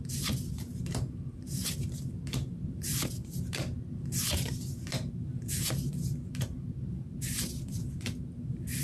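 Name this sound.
card pack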